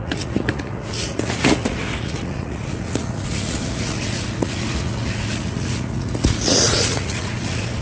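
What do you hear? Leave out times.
A steady low hum runs throughout.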